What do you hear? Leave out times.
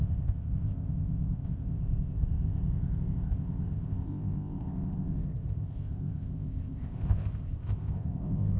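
A Ford Ranger pickup's engine heard from inside the cabin while driving over desert sand, its note rising and falling repeatedly as the throttle is pressed and eased. Scattered clicks and knocks run through it.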